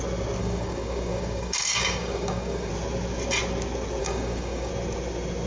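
Hands handling thread and a pull-through loop at a rod's thread wrap: one short rustling scrape about two seconds in, then two faint ticks, over a steady low hum.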